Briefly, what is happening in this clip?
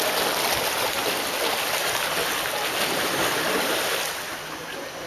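A swimmer's strokes splashing through pool water.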